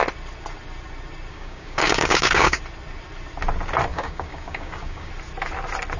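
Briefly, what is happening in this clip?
A well-worn tarot deck being shuffled by hand.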